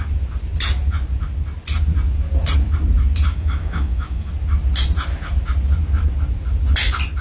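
Grooming scissors snipping the hair between the pads of a Yorkshire Terrier's paw: several sharp snips a second or so apart, with two or three in quick succession near the end.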